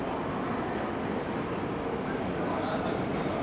New Taipei City, Taiwan - walking into the MRT Station
walking into the MRT Station
Sony Hi-MD MZ-RH1 +Sony ECM-MS907
Banqiao District, New Taipei City, Taiwan, 25 January 2012, ~19:00